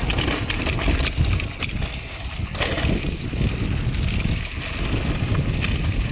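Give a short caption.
Mountain bike riding fast down a dirt singletrack: wind buffeting the camera's microphone with a heavy rumble, over tyre noise on dirt and stones and the bike rattling over bumps.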